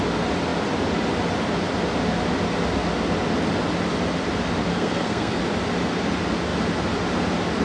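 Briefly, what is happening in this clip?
MBTA Green Line light-rail car running along the track, heard from inside the car: a steady rumble and rush of wheels on rail.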